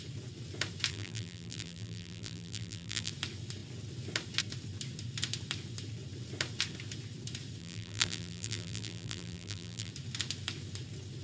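Fireplace fire crackling: irregular sharp pops and snaps, several a second at times, over a steady low rumble of burning.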